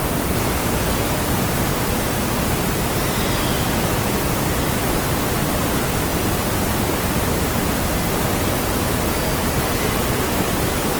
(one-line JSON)
{"title": "Ascolto il tuo cuore, città. I listen to your heart, city. Several chapters **SCROLL DOWN FOR ALL RECORDINGS** - Stille Nacht with howling wolves in the time of COVID19: soundscape.", "date": "2020-12-24 23:47:00", "description": "\"Stille Nacht with howling wolves in the time of COVID19\": soundscape.\nChapter CXLVIX of Ascolto il tuo cuore, città. I listen to your heart, city\nThursday December 24th 2020. Fixed position on an internal terrace at San Salvario district Turin, about six weeks of new restrictive disposition due to the epidemic of COVID19.\nStart at 11:47 p.m. end at 00:17 a.m. duration of recording 29’52”", "latitude": "45.06", "longitude": "7.69", "altitude": "245", "timezone": "Europe/Rome"}